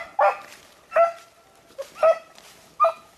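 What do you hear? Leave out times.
Beagles baying, quick repeated barks and yelps as they run a rabbit's scent trail.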